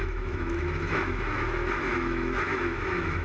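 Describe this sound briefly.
Drag-race car engines revving, the pitch rising and falling in short clips that cut off abruptly several times.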